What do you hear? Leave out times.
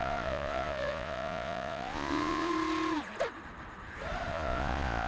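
FPV quadcopter's Xing 2450kv brushless motors and propellers whining on a 4S battery, the pitch sweeping up and down constantly with the throttle, over a low rush of wind noise.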